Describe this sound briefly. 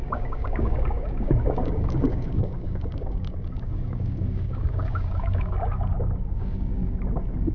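A low, steady rumble with scattered short sounds over it: the dark sound bed laid under close-ups of an anaconda's coils squeezing its prey.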